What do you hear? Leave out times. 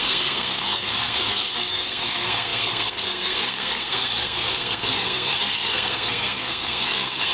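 Backpack brush cutter's small engine running at high speed, its nylon trimmer line whipping through and cutting grass.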